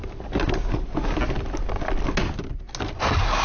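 Plastic clamshell blister pack being pried open by hand: a run of sharp clicks and crackles as the pop clips let go, then a short rasp of plastic rubbing near the end.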